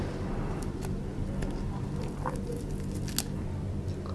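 Cooked prawn being pulled apart and peeled by hand: faint crackling and tearing of shell and flesh, with a sharp crack about three seconds in. A room air conditioner hums steadily underneath.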